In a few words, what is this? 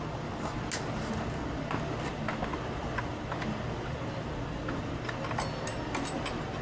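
kickstand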